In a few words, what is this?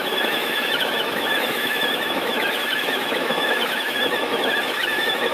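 RC car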